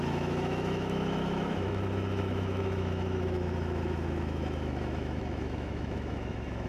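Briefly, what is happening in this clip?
Honda Africa Twin's parallel-twin engine pulling up through the revs.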